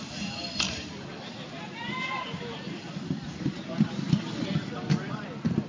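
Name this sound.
crowd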